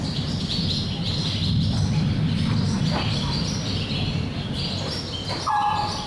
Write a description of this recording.
thunderstorm, Traffic Sound, Zoom H2n MS+XY